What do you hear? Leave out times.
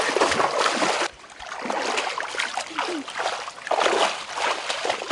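Water splashing as a person wades through a shallow, muddy stream.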